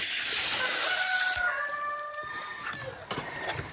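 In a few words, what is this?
hose spray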